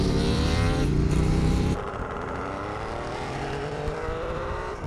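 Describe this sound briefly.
Kawasaki H2 three-cylinder two-stroke engine pulling hard through the gears. Its pitch climbs steadily and drops back at two upshifts, over road and wind noise.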